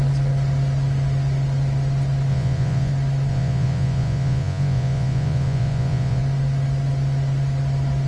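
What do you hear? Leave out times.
Steady low drone inside a Bombardier Challenger 350 business jet with its engines running, a constant low hum with a fainter higher whine above it and no change in pitch.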